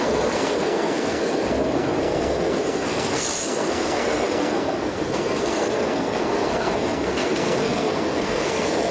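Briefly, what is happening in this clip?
Freight cars rolling past at close range: a steady loud rumble of steel wheels on the rails with clickety-clack over the rail joints.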